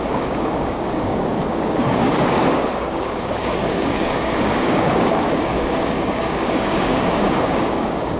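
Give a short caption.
Ocean surf breaking and washing up a shore.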